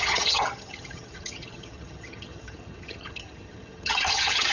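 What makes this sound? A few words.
pouring liquid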